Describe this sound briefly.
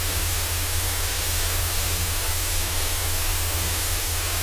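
Loud, steady hiss like static, with a strong low hum underneath and no separate sounds standing out.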